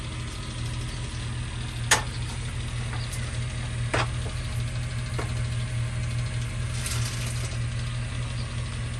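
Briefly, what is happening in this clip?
A steady low mechanical hum, with a few faint clicks and clinks of dishes and utensils.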